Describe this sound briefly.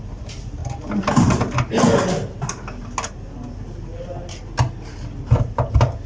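Irregular clicks, taps and light metallic knocks from hands handling the opened metal chassis and circuit board of an Epson LQ-310 dot-matrix printer, with the board taken out.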